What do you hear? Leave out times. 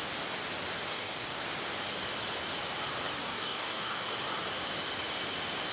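Steady outdoor hiss.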